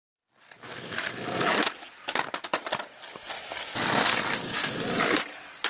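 After a brief silence, skateboard wheels rolling over rough tarmac, broken by a cluster of sharp clacks of the board on the ground about two seconds in. The rolling comes back and ends in more sharp clacks near the end as the skater pops a no comply 180.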